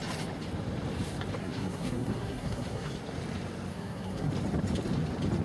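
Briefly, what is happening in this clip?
Car driving on a rutted dirt track: the engine runs under a steady rumble of tyres and body, with wind buffeting the microphone held out of the window.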